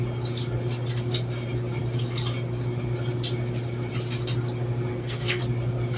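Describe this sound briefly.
Scattered, irregular light clicks and taps over a steady low hum.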